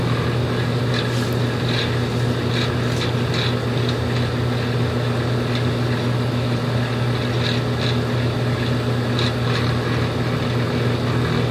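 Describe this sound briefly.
Microwave oven running while heating cookies: a steady low electrical hum, with light crackles and ticks now and then.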